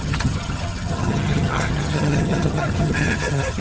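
A man's voice, brief murmurs and laughter, over a small mountain stream trickling and a steady low rumble of wind on the microphone.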